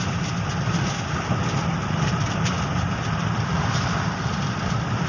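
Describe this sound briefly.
Steady road and engine noise inside a car's cabin while driving at highway speed, a constant low rumble with tyre hiss and no distinct events.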